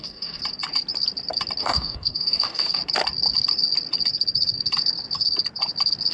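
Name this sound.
cricket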